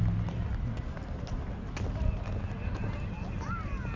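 Footsteps on stone paving at a walking pace, a soft click about every half second, over a low steady rumble.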